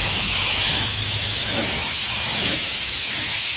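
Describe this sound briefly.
Astro Euro Pro HE gravity-feed spray gun hissing as it sprays the first coat of base colour onto a car's quarter panel.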